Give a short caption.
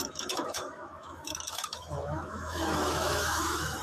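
Hand ratchet wrench clicking in short runs as a socket turns a bolt on a car engine's valve cover.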